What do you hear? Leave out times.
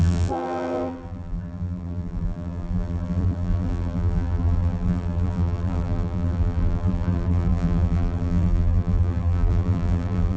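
Diesel freight train passing: BNSF locomotives and autorack cars making a steady heavy rumble of engines and wheels on the rails.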